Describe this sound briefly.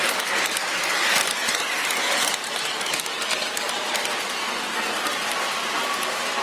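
Lionel O scale subway train running past on the layout track: a steady mechanical clatter of wheels and motors.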